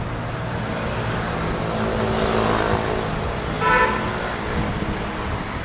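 A small car drives past close by, its engine and tyres growing louder as it nears. A short horn toot sounds about three and a half seconds in.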